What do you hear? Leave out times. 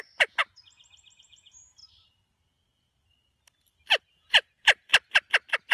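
Turkey yelps made by a hunter on a mouth call.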